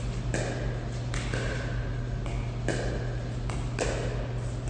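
Pickleball paddles hitting a plastic pickleball back and forth in a warm-up rally: sharp pocks, roughly one a second, some with a short ring and some fainter. A steady low hum runs underneath.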